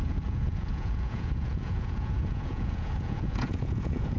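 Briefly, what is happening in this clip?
A Marlow motor yacht's inboard diesel engines running steadily under way, a deep, even rumble.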